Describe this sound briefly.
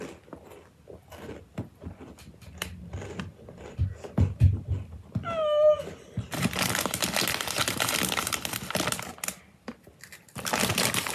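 Crunching and chewing on crunchy hot snacks.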